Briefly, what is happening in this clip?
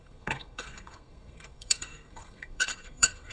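Spoon clinking and scraping against a stainless-steel pot while yogurt starter is stirred into milk.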